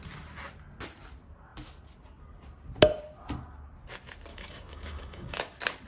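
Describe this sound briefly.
Clear plastic packaging crinkling and tearing as a foam RC plane kit is slit open with a utility knife and unwrapped, with foam parts being handled.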